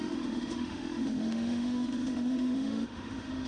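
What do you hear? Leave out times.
Dirt bike engine running on a trail ride, its pitch rising in short rev surges several times and falling back as the throttle is eased.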